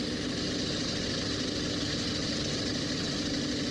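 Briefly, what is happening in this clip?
Twin BDS-supercharged GM 598 cubic-inch (9.8 L) big-block V8 engines of a Cigarette Racing Top Gun 38 offshore boat, running steadily at an even speed with no revving.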